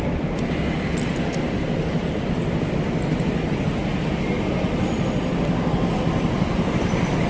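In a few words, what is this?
motorcycle engine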